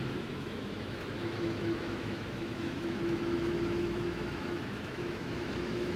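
A motor's steady hum over an even background hiss.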